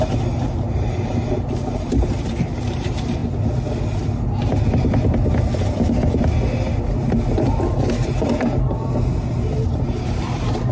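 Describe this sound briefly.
Knocks and clicks of a white PVC kitchen-sink drain trap being handled and worked loose, over a steady low motor hum.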